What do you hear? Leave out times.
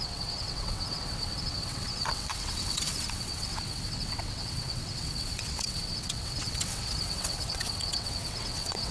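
A steady, high, finely pulsing insect trill goes on throughout.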